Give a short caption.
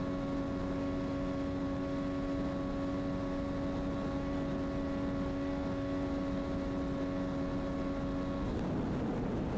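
Yamaha MT-09's inline three-cylinder engine with a full exhaust, held at high revs under full throttle.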